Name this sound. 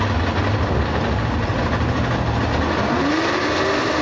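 race car engine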